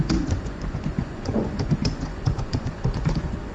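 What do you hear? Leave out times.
Typing on a computer keyboard: a quick, irregular run of key clicks.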